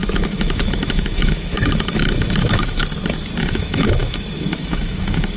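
Bicycle rolling over a bumpy dirt track: a low rumble of tyres on the rough ground under irregular clicks and rattles from the bike and camera mount jolting over the bumps.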